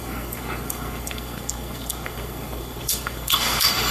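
Mouth sounds of someone sipping and tasting tequila: a few sharp, wet lip smacks and tongue clicks starting about three seconds in, after a quiet stretch with a low hum.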